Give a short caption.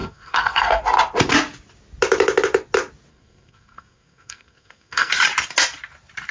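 Hands handling makeup and slime ingredients: separate bursts of crinkling, crackling and tearing with scattered sharp clicks, between quiet gaps.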